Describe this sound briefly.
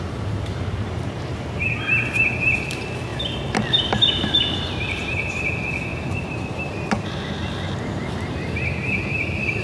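Several songbirds singing.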